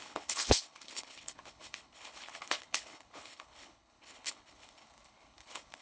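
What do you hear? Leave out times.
Packaging crinkling as it is handled and searched for an opening, with a handful of sharp crackles.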